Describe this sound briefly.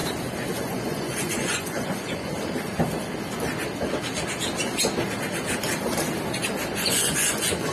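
Red-factor canaries moving about their wire cages: faint scratching and shuffling with scattered light clicks.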